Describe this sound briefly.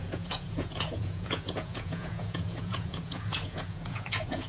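Close-up chewing and gnawing on a large, fatty piece of mutton held in the hand, with many sharp wet smacking clicks of the mouth.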